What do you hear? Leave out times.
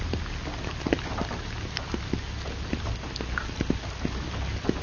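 Steady rain falling, with many individual drops tapping close by, a few of them sharper and louder than the rest.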